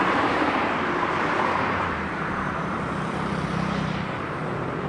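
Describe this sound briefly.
Busy road traffic.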